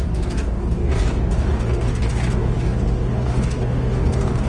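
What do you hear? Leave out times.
Engine and road noise of a vehicle driving on a paved road, heard from inside.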